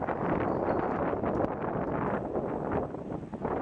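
Wind buffeting the microphone of a camera carried on a moving road bike in a group of cyclists: a steady, loud rushing noise with a few faint clicks.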